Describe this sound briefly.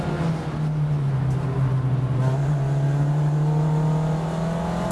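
Volkswagen Lupo race car's engine heard from inside the cabin while racing.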